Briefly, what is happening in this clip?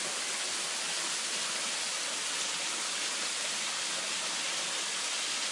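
A thin, low-flow waterfall splashing steadily into a pool below, an even rush of water.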